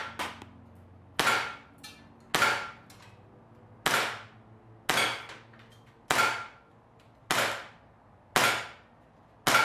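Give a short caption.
Umarex Heckler & Koch USP CO2 blowback airsoft pistol firing 6 mm BBs.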